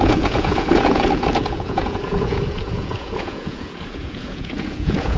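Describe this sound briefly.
Mountain bike descending a dirt flow trail: heavy wind noise on the microphone over tyres rolling on dirt and the bike rattling, with a few sharp knocks over bumps.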